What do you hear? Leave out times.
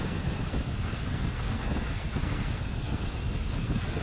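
Wind buffeting the camera microphone and knobby tyres rumbling over a dirt trail as a mountain bike is ridden.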